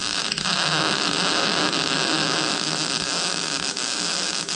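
Wire-feed welder's arc crackling and hissing steadily while a weld bead is laid along the joint of square steel tubing and a steel base plate, with a brief break in the arc right at the start.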